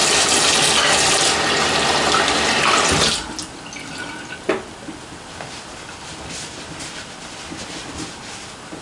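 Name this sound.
water tap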